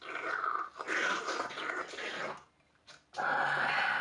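Wine being slurped through drinking straws: two stretches of noisy sucking, the second starting near the end.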